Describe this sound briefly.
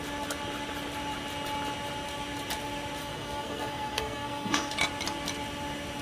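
Scattered small metallic clicks and taps as bolts and nuts are fitted through a bicycle's rear sprocket, over a steady mechanical hum.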